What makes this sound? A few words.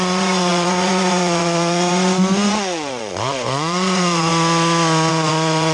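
chainsaw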